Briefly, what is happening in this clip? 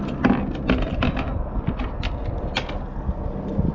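Small metal clicks and clinks of fishing tackle being handled.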